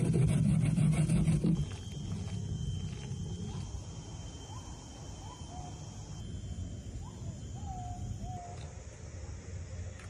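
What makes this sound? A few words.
knife chopping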